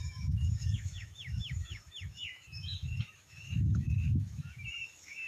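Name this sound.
birds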